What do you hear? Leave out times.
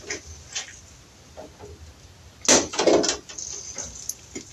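Electrical wire and hand tools being handled at a breaker panel: a run of small clicks and rustles.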